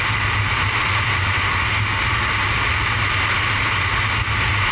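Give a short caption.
Steady road and wind noise of a car being driven.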